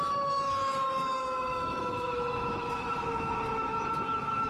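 Fire engine siren sounding continuously: a loud drawn-out tone sliding slowly down in pitch, over a second steady, higher tone.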